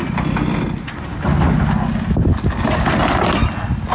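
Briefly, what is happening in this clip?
Toyota Tacoma pickup crawling slowly over loose rocks: the engine rumbles low and swells and eases with the throttle.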